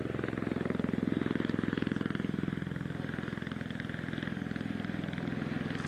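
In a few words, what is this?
aircraft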